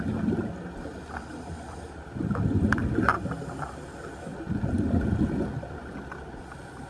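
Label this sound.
scuba bubbles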